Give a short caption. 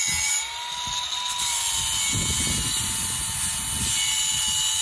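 DeWalt angle grinder with a flap disc spinning up and grinding the freshly cut edge of a steel hitch plate, deburring the sharp edges: a steady motor whine under a high-pitched grinding hiss that eases and comes back as the disc is worked along the edge.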